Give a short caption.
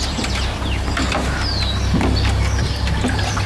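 A raccoon dabbling and splashing in the shallow water of a plastic kiddie pool while it forages.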